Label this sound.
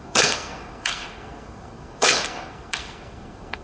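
airsoft pistol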